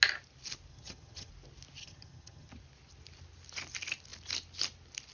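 Red glitter slime squeezed and stretched by hand, giving scattered sticky clicks and crackles: a sharp one just after the start and a quick cluster about three and a half to four and a half seconds in.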